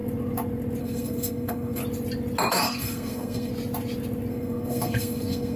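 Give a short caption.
Chapati dough being kneaded by hand in a stainless steel plate: scattered light clicks and a few sharp metallic clinks and knocks as the plate shifts on the counter.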